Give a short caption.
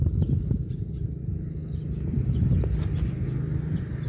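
A small engine running steadily, with wind buffeting the microphone.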